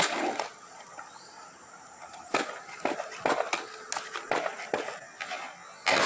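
Skateboard clacking on a hard court surface during freestyle tricks: sharp taps of the deck and wheels, about two a second after a short pause, then a louder clatter about five and a half seconds in.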